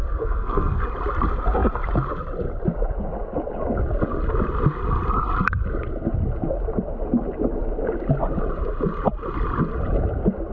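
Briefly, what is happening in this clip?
Underwater recording: a steady low rush of water noise with the hum of a boat motor carried through the water.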